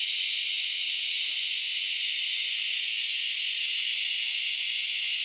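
Steady, high-pitched chorus of summer insects in the woods, with a couple of faint clicks at the start.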